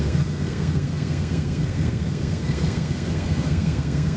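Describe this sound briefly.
Thames Clipper river-bus catamaran under way: the steady low drone of its engines, with a faint steady high whine above it.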